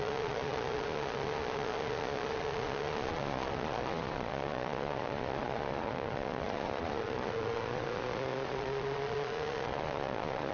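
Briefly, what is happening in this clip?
Formula 1600 race car engine running hard and very loud.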